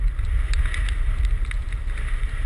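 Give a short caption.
Wind buffeting the microphone in a steady low rumble, over the hiss of a snowboard sliding and carving on packed snow.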